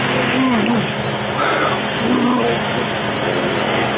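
Two short, wordless groans from a man, the first falling in pitch, with a brief noisy burst between them, over a steady low hum, recorded on low-fidelity dashcam audio.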